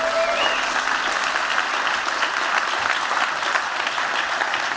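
Audience applauding in a large hall: many hands clapping in a dense, steady patter.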